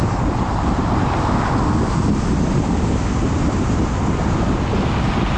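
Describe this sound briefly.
Car driving through city traffic: a steady road and engine rumble with wind on the microphone, and the noise swelling a few times as other traffic goes by.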